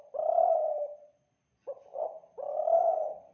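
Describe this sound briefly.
Spotted dove (tekukur, Kelantan type) cooing.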